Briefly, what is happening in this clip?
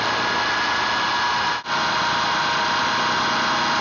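Hurricane 550 radio-controlled helicopter's motor and rotor running steadily in flight, heard up close from the camera riding on it: a loud, even whine over rushing air noise.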